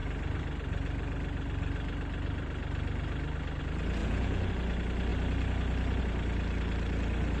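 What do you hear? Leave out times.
Kubota tractor's diesel engine running steadily while driving.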